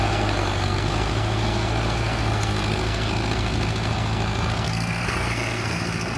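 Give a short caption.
Dewan farm tractor's diesel engine running steadily under load as the tractor drags a rear levelling blade through sandy soil.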